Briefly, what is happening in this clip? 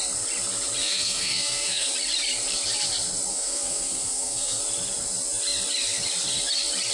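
Insects droning steadily at a high pitch, with birds chirping in bursts a few times over it.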